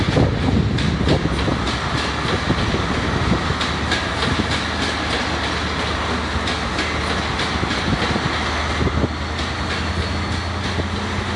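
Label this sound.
diesel train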